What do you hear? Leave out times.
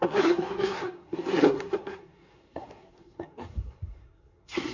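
A wet rag scrubbed and pushed through oily water in an engine bilge.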